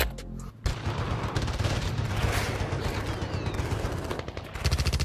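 DeWalt XR cordless drill running from about half a second in, spinning a plastic soda bottle glued to its chuck, with a fast rattle that turns steadier and more even near the end.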